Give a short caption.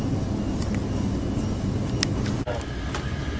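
Steady low hum of a laser hair removal machine's cooling fans running.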